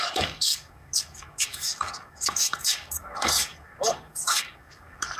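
Tennis rally on a hard court: sharp racket strikes and ball bounces a second or so apart, mixed with quick shoe scuffs and scrapes on the court surface.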